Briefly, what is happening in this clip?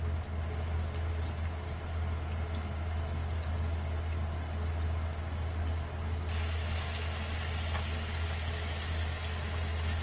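Pork chops sizzling in olive oil with sliced garlic in a frying pan, over a steady low hum.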